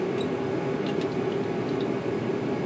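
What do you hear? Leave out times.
Steady workshop machine hum with a few faint, light metallic ticks.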